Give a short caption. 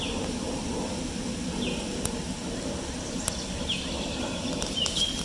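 A bird chirping.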